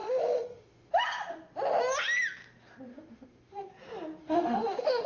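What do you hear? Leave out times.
Baby laughing in several high-pitched bursts.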